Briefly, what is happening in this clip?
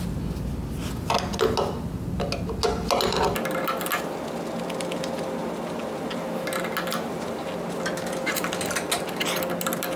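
An 11/16 wrench clicking and clinking against the metal tube fitting on a hydraulic gear pump's outlet line as the fitting is worked loose: runs of light, quick metallic clicks broken by short pauses.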